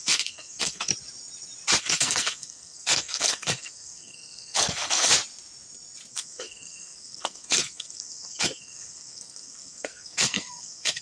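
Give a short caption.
Repeated sharp chopping strikes of a dodos, a chisel blade on a long pole, cutting into oil palm frond bases, sometimes in quick runs of two or three.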